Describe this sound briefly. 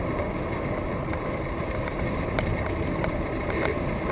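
Wind on the microphone and tyre noise on asphalt from a bicycle rolling along a paved road, growing gradually louder, with scattered light clicks.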